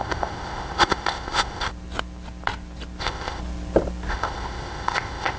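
Short, sharp scratches and ticks of a hand tool scoring leather-hard clay, coming irregularly, with the loudest nearly three seconds in.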